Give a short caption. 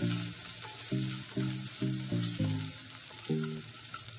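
Shallots, garlic, ginger, green chillies and curry leaves sizzling in hot coconut oil, stirred and scraped around a pot with a wooden spatula. Under it runs a low background tune of short, regularly repeated notes.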